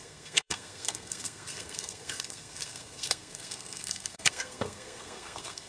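Hands working spice paste into split fish in an aluminium bowl and setting the pieces on a steel tray: irregular wet squishes and small clicks of fish against metal.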